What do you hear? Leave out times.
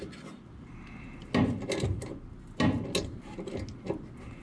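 Ratcheting tap wrench being worked to cut threads in the steel license plate bracket.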